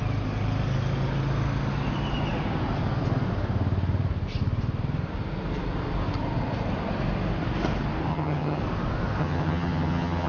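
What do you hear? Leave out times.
Street traffic: cars and motorbikes passing on a city road, a steady engine and tyre hum that grows louder as vehicles pass close.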